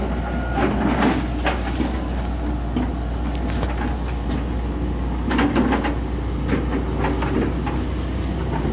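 Komatsu PC78US excavator's diesel engine running steadily under load, with about four bursts of crackling and snapping as its arm breaks branches in a tree canopy.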